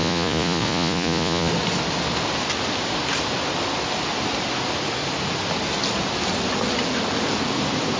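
Steady outdoor background hiss, with a few faint ticks scattered through it.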